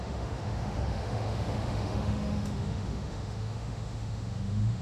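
Pickup truck driving past on a paved road, its tyre and engine noise swelling to a peak about two seconds in and easing as it moves away.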